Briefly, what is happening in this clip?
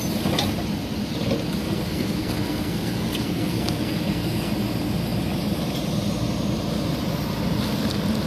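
JCB 3DX backhoe loader's diesel engine running steadily while its backhoe bucket digs through loose earth and stones. A few short knocks of the bucket against rock come through.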